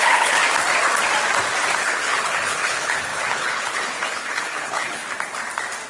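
Audience applauding, loudest at the start and slowly tapering off.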